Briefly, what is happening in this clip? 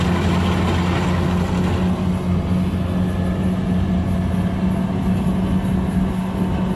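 Kubota DC-105X combine harvester's diesel engine running steadily under load as it cuts standing rice, a deep even hum over mechanical noise.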